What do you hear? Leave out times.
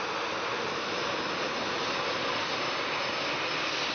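Airbus A319's two CFM56-5A5 turbofan engines running at taxi power as the airliner taxis past: a steady rush with a thin high whine on top.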